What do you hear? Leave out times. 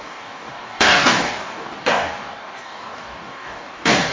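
Boxing-gloved strikes smacking into pads held by a partner, in quick groups of two or three, each a sharp loud slap that rings briefly in the room.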